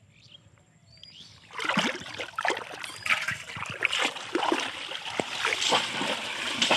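Water splashing and sloshing in shallow muddy water, starting about one and a half seconds in and carrying on as a quick run of irregular splashes: bamboo polo fish traps being plunged down into the water and lifted out again by people wading.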